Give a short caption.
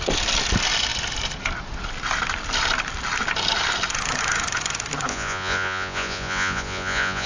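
Bicycle being ridden, heard from the bike.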